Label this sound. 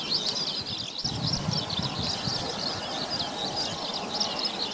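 birds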